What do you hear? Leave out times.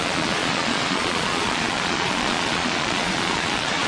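Waterfall cascading over rock close by: a steady, unbroken rush of falling water.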